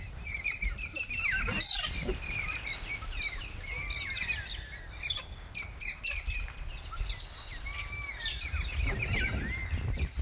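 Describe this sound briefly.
A flock of galahs calling: many short, high chirping calls overlapping throughout.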